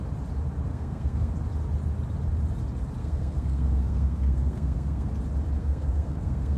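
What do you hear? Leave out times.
Steady low rumble of outdoor background noise, with faint scattered clicks as garden greens are snipped off their stems by hand.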